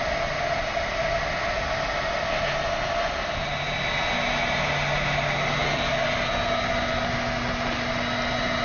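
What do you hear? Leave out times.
Enclosed 3D printer running.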